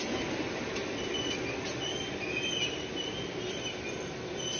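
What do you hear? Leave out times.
Diesel locomotive hauling a freight train of cargo wagons passing close by.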